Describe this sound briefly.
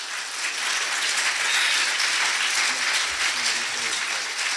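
Congregation applauding.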